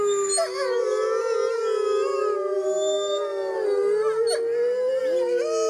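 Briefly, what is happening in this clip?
Several gray wolves howling together in overlapping chorus: one holds a long steady note while others rise and fall in pitch around it.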